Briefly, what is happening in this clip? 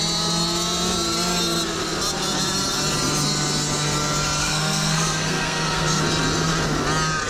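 GoPed GoQuad's small two-stroke engine running hard at high revs under race throttle, heard from on board.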